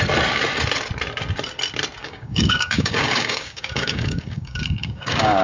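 Ice cubes rattling and clinking as they are dropped into cocktail glassware, with one sharper knock partway through.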